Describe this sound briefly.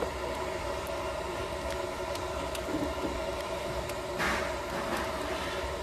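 Handheld gas torch firing into firewood in a grill's firebox.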